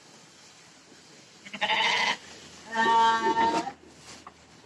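Sheep bleating twice, about one and a half and two and a half seconds in; the second call is longer, about a second.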